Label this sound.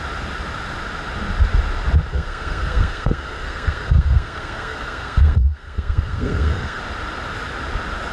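surf machine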